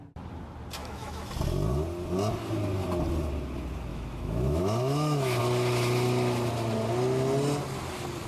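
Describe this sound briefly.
Mazda MX-5 roadster's four-cylinder engine revving and pulling away, its pitch rising and falling in long sweeps.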